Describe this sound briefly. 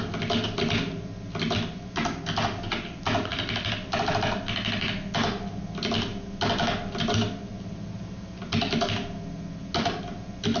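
Typing on a computer keyboard: irregular runs of keystroke clicks with brief pauses between them.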